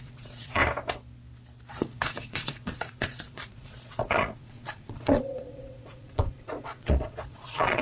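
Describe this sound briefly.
A deck of tarot cards being shuffled by hand.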